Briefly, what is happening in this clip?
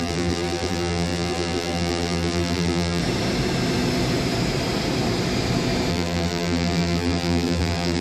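Electric locomotive standing at close range, its cooling fans and electrical equipment giving a steady loud hum with several whining tones.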